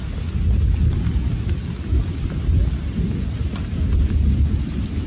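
Heavy rain with a loud, uneven low rumble on the microphone and scattered ticks of drops.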